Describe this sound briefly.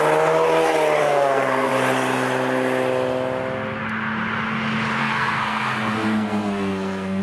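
Several sports cars driving past at speed one after another, their engine notes rising and falling in pitch, over tyre and road noise.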